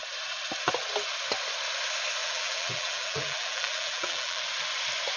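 Onion and spice masala frying in oil in a pan as raw broiler chicken pieces are added: a steady sizzle, with a few light clicks of the metal spoon against the pan.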